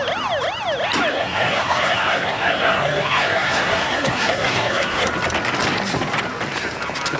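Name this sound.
police siren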